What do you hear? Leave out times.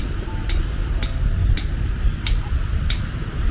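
Outdoor ambience of a steady low rumble.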